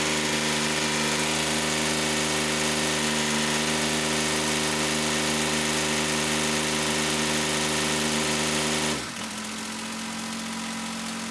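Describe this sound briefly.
Kubota L3901 tractor's three-cylinder diesel engine running at a steady speed, growing louder as the tractor drives up close.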